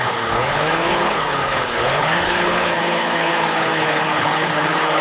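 Snowmobile engine revving up and down, its pitch dipping and climbing several times.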